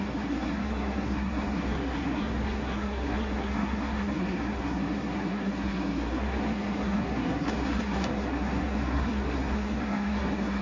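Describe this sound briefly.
Bobcat E10 mini excavator's diesel engine running steadily while it works, its note dipping and recovering several times as the hydraulics take and release load.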